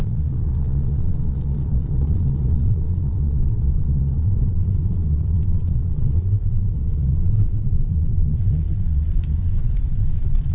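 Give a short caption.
Steady low rumble of a car driving, heard from inside the cabin.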